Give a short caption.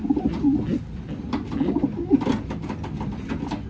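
Racing pigeons cooing, low warbling coos overlapping, with frequent short taps and rustles among them.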